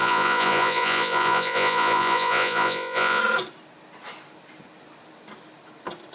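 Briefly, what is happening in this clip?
Stepper motors of a homemade pen plotter built from two salvaged DVD-ROM drive sleds, driven by an Arduino Uno, whining and ticking rapidly as they step the pen across the paper.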